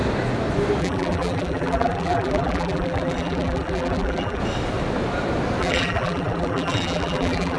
Sao Paulo, Mercado Municipal, restaurants upstairs